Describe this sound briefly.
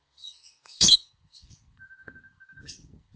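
Small pet parrots chirping: a run of quick, high, sharp chirps, with a few loud piercing calls standing out, and later two short steady whistled notes.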